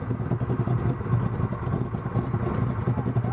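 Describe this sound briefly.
A 427 stroker V8 in a 1969 Mustang Mach 1 idling steadily, heard from under the car beside the exhaust pipes.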